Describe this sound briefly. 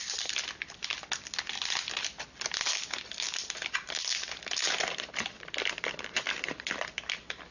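Thin clear plastic bag crinkling and tearing as it is pulled open around a stack of trading cards.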